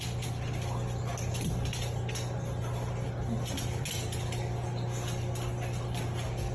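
Small dogs' claws clicking irregularly on a hardwood floor as they walk about, with a louder click about one and a half seconds in and another about four seconds in, over a low steady hum.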